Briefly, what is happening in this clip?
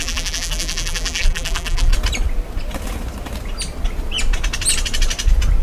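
Dubbed-in nature soundtrack of birds chirping.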